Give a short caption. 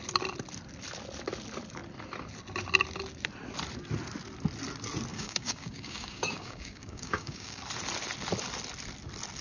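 Scattered light clicks, knocks and crinkling rustles of objects being handled, over a quiet background.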